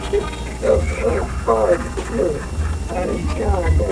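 People talking quietly, too faint to make out words, over a low steady rumble.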